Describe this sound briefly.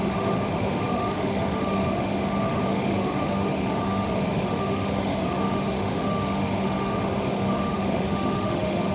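Airliner cabin noise with the jet on the ground: a steady rush of air from the ventilation, with a constant low hum and a thin high whine from the aircraft's machinery.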